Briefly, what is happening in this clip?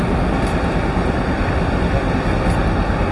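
Steady loud roar of the Rhine Falls and the churning river, heard from a tour boat close below the falls, mixed with the boat's engine noise.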